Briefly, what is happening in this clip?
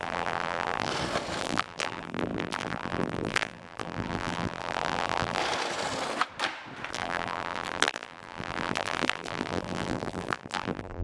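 Skateboard wheels rolling on rough asphalt, broken again and again by sharp clacks of the tail popping and the board smacking down, and by the deck scraping along a concrete ledge during boardslides.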